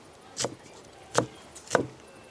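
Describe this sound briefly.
Kitchen knife chopping green chillies on a thick wooden log-round chopping block.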